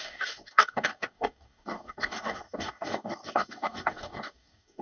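Wooden spatula stirring nigella seeds in oil in a nonstick frying pan: irregular scraping and small crackling clicks that stop about four and a half seconds in.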